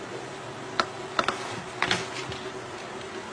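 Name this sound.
cat chewing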